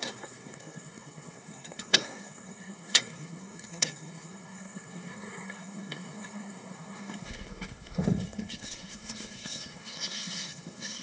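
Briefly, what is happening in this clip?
Scattered clinks, knocks and a few heavier thumps of hand work on a car's front suspension as the CV axle is freed and pulled out of the hub and transmission, over a steady high-pitched whine in the background.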